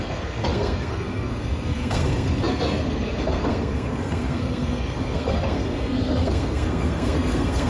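Autorack freight cars rolling past close by: a steady low rumble, with wheels clicking over rail joints now and then.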